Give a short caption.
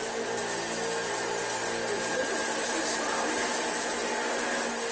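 Vintage Hoover Junior upright vacuum cleaner switched on, running steadily with a motor whine and hiss as it picks up sprinkled rice with its beater-bar brush roll.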